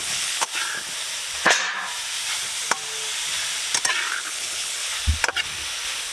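Grated carrots frying in ghee in a steel pan, a steady sizzle, with a metal spatula stirring them and clicking against the pan again and again.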